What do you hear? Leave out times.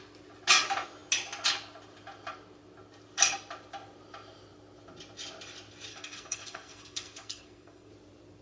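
Screws being loosened and backed out of the heater's metal parts with a hand tool: irregular runs of small clicks and ticks, with brief pauses between runs.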